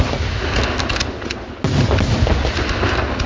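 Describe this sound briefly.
Aerial firework shells bursting.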